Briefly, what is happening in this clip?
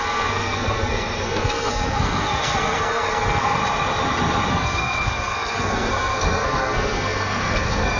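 Steady mechanical running of grain-loading machinery, an auger conveying oats into a trailer.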